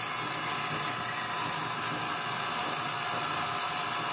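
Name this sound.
CNC router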